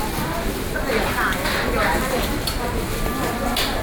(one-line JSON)
{"title": "晴光市場, Taipei City - soundwalk", "date": "2014-02-10 15:22:00", "description": "Walking through the markets and bazaars, Clammy cloudy, Binaural recordings, Zoom H4n+ Soundman OKM II", "latitude": "25.06", "longitude": "121.52", "timezone": "Asia/Taipei"}